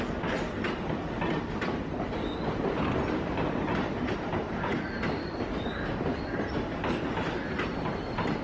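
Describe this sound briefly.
R68 subway train departing past the platform: a fast, steady clatter of wheels over rail joints with brief wheel squeals.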